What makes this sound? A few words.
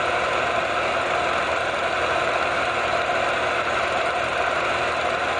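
film projector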